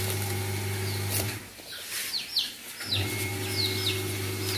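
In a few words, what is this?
electrical hum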